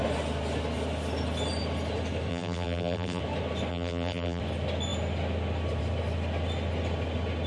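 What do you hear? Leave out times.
Komatsu crawler bulldozer working, its diesel engine running steadily under a clatter of tracks.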